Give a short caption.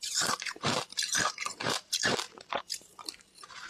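Shaved ice being bitten and crunched between the teeth close to a clip-on microphone.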